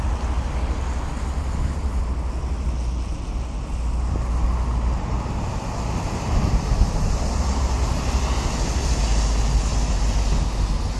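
Road traffic with a heavy lorry driving past, louder from about halfway through, over a steady low rumble of wind on the microphone.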